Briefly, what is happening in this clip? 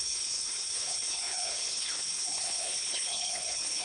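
Steady high-pitched insect drone in forest.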